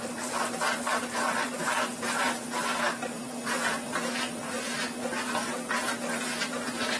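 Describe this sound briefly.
Hairbrush strokes through long wet hair.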